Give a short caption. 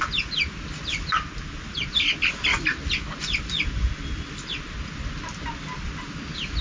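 Chickens calling, many short, high, falling chirps one after another.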